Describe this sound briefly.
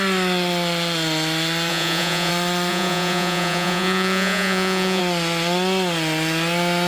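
Stihl chainsaw running at full throttle while cutting through a log, its pitch dipping each time the chain bites into the wood.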